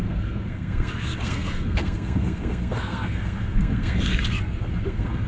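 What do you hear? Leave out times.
Steady low hum of the boat's idling outboard motor with wind on the microphone, and short intermittent bursts of whirring as a fishing reel is cranked to bring up a heavy hooked fish.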